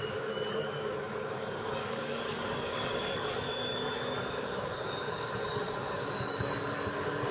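A small ATJ gas turbine powering an RC model jet, running with a loud steady rush and a high whine that climbs slowly in pitch as the turbine speeds up.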